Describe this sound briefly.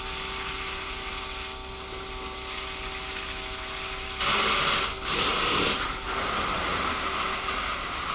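Fire hose nozzle spraying a steady jet of water with a hiss, over the steady hum of an engine.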